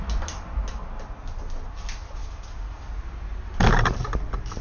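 Hand tools working the valve-cover bolts on a Benelli TNT 125 engine: scattered light metal clicks, then a loud knock about four seconds in followed by a quick run of small clicks.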